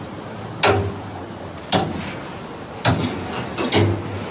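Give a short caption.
Hammers striking steel concrete formwork panels and their clamps.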